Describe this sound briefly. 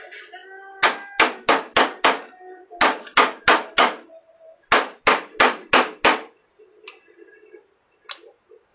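Hammer blows on a microwave-oven transformer, in quick runs of four or five strikes with pauses between, each with a short metallic ring.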